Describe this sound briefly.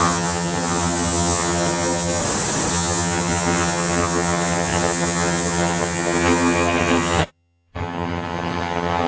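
Kintetsu electric train running through a station: steady rumble of wheels on rail.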